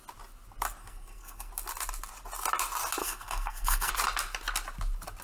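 Plastic blister and cardboard backing card of a small toy-car package being pulled open by hand: a dense run of crackles and clicks that starts about half a second in and is busiest in the middle.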